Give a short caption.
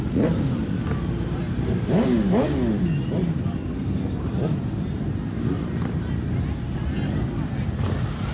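Motorcycle engines revving and riding past, their pitch sweeping up and down several times.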